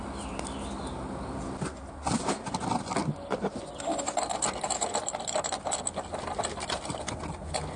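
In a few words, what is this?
spark plug wrench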